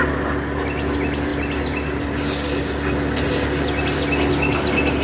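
Steady low background hum with faint, scattered bird chirps.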